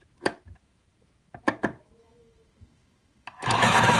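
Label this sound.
pencil sharpener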